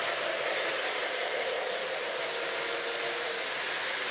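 Model trains rolling past close by on a layout: a steady whir and rumble of wheels on metal track and the electric motors.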